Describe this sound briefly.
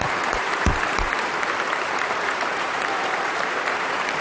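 Applause from a large parliamentary assembly in a big hall.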